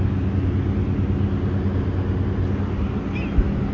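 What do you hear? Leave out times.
Steady low machine hum.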